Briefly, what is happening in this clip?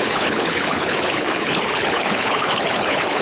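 River water rushing over rocks in rapids, full and low.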